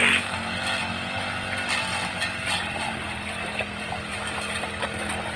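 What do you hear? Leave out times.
A motor running steadily, its low hum holding one pitch.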